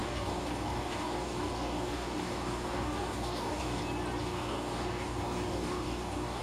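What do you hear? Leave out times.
Aquarium aeration: air bubbles from a sponge filter's lift tube and a bubble curtain rising and breaking at the water surface, giving a steady bubbling and trickling with small drip-like pops over a steady hum.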